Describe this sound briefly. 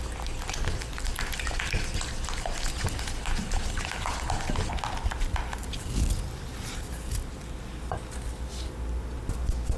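Silicone spatula stirring and scraping egg white into creamed butter in a glass bowl.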